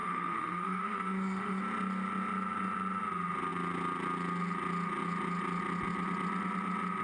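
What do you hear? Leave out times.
A tricopter's three motors and propellers whining steadily, heard from the camera riding on the craft itself, the pitch shifting slightly a few times as the throttle changes.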